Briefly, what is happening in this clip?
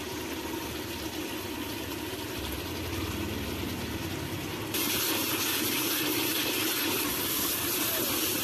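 Tomatoes frying in hot oil in a metal pot, a steady sizzle.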